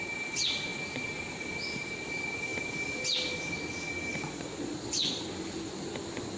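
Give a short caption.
Rainforest ambience.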